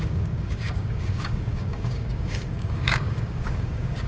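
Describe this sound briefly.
Scattered light clicks and taps of hand tools working on the radiator mounting bolts, over a low steady hum.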